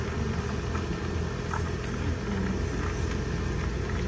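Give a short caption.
A car running with a steady low engine and road hum.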